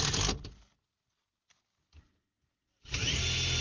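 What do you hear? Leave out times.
Crinkling and rustling of a foil flexible duct being worked onto a fan collar.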